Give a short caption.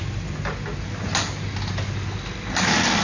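Two-stroke engine of a Suzuki Satria motorcycle running at idle with a few light clicks.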